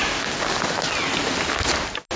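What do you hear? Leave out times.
Elk cow mews.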